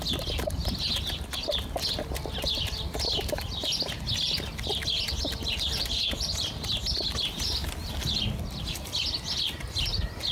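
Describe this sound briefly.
Exchequer Leghorn chickens clucking softly as they peck grain from bare earth, with scattered sharp taps.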